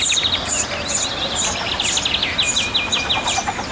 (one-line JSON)
{"title": "larnichtsberg, swallows, crows and insects", "date": "2011-08-12 13:35:00", "description": "On a mellow windy summer morning near a forest. Swallows crossing a wheat field, some crows on a tree and insect in the meadow.\nLarnichtsberg, Schwalben, Krähen und Insekten\nAn einem milden windigen Sommermorgen in der Nähe eines Waldes. Schwalben überqueren ein Weizenfeld, einige Krähen auf einem Baum und Insekten in der Wiese.\nLarnichtsberg, hirondelles, corbeaux et insectes\nUn doux et venteux matin d’été aux abords d’une forêt. Des hirondelles passent au dessus d’un champ de blé, des corbeaux sont assis sur un arbre et des insectes volent dans la prairie.", "latitude": "50.02", "longitude": "6.07", "altitude": "461", "timezone": "Europe/Luxembourg"}